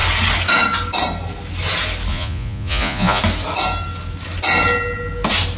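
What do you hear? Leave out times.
Kitchen knife scraping and tapping on a plastic cutting board as diced tomato and onion are pushed off onto a plate, with the clatter of dishes. The knocks come throughout.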